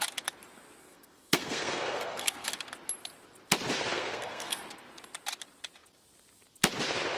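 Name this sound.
rifle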